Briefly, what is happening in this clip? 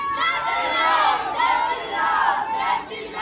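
A group of boys shouting and cheering together, many high young voices overlapping, with brief lulls.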